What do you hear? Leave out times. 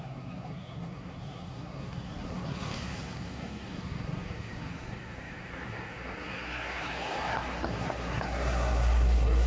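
Motor vehicles passing on a nearby road, engines swelling and fading several times.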